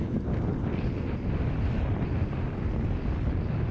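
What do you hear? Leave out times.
Heavy wind buffeting the microphone: a loud, steady low rumble.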